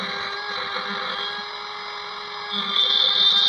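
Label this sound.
router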